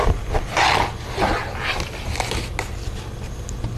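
A cardboard toy box being opened and a plush cactus toy pulled out: two bursts of rustling and scraping in the first second, then softer handling rustles and a few small clicks.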